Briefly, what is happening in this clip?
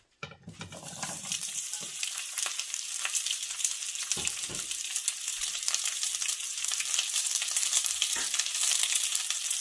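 Sliced zucchini, carrots and whole mushrooms frying in a pan of hot fat.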